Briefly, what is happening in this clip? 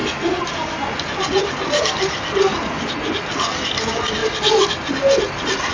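Steel santoku blade being stroked by hand across a wet whetstone, a faint, steady run of short scraping strokes as the edge is ground.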